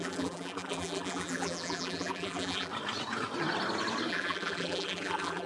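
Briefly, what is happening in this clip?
Bass boat's outboard motor running at low speed in reverse, its propeller churning the water as the boat backs off its trailer.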